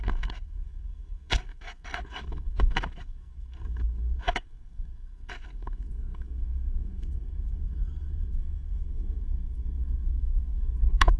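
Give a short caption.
Car cabin noise while driving at speed: a steady low road and engine rumble.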